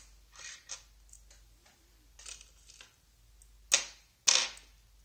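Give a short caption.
Magnetic rods and steel balls of a magnetic construction set snapping and clicking together as a structure is assembled by hand.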